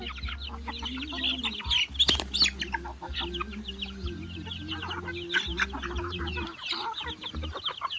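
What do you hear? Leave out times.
A flock of native village chickens clucking steadily as they feed on scattered grain, with many short calls and sharp taps.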